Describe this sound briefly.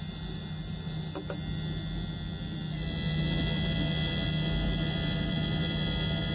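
Small ultrasonic cleaner running with a small pump circulating water through its tank: a steady electrical hum with several fixed high tones.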